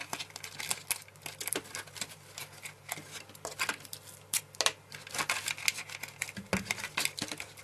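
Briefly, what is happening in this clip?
Thin plastic of a cut-up milk bottle crackling and clicking as it is bent and handled, with strips of masking tape torn and pressed onto it: irregular small crackles with a few short rasps.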